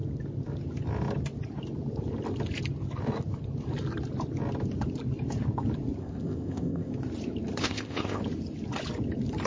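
A wet nylon gill net being hauled over the side of a wooden boat and a fish worked out of the mesh: dripping, rustling and water lapping at the hull, with scattered clicks. A low hum sits underneath and stops about six and a half seconds in. Near the end a fish is flung into the water with a splash.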